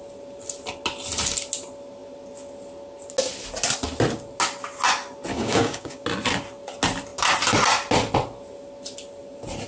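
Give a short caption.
Kitchen tongs clicking against bowls and a plastic food container while shredded cabbage salad is lifted and tipped across.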